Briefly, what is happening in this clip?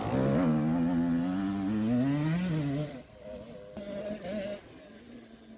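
Several off-road racing motorcycle engines revving, their pitch climbing and dropping as the riders work the throttle and gears.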